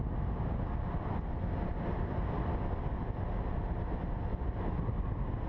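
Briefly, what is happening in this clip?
Honda CBR600RR sport bike's inline-four engine running at a steady cruise, mixed with heavy wind and road rush on the bike-mounted camera's microphone. There are no big revs or gear-change surges.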